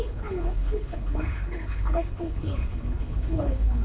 Mont-Saint-Guibert, Belgique - Children playing
Children are playing with a trampoline in the garden. It's a saturday evening and all is quiet.
Mont-Saint-Guibert, Belgium, 21 May 2016